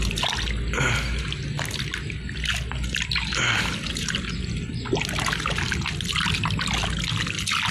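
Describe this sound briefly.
Muddy water and wet mud splashing and trickling in short, irregular bursts.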